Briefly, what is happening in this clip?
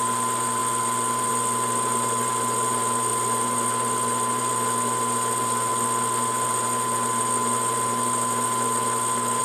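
Metal lathe running steadily while single-point threading a rifle barrel, its motor and gearing giving an even hum with a steady whine over it.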